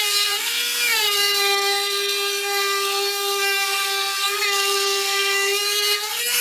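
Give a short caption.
Dremel rotary tool whining at high speed as its cutting wheel grinds into a hard round log. The pitch sags again and again as the wheel bites under load and rises as it eases off.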